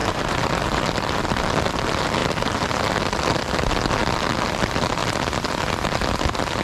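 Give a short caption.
Heavy rain shower falling steadily, an even, unbroken hiss of rain.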